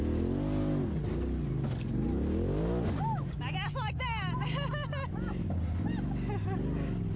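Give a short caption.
Side-by-side UTV engine working at low speed over rocks, its pitch rising and falling in quick swells as the throttle is worked on and off.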